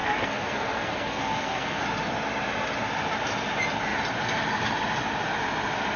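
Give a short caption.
Massey Ferguson 385 tractor's four-cylinder diesel engine running steadily under load, driving a 60-blade rotavator that churns through the soil.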